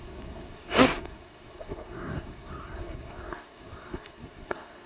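A bird calling several times in short calls that rise and fall. About a second in comes a short, loud rush of noise, the loudest sound here, and a few faint steps on dry dirt follow.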